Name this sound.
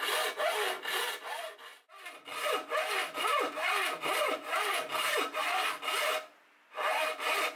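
hand saw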